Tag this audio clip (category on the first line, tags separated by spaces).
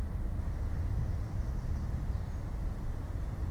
Soundscapes > Nature
phenological-recording natural-soundscape nature raspberry-pi soundscape